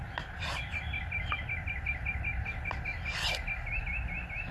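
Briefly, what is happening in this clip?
Small birds chirping in repeated trilled phrases.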